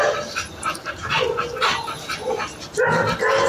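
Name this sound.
dog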